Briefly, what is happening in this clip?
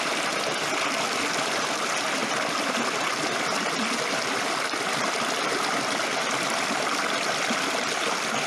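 Shallow mountain stream running over stones in a steady rush.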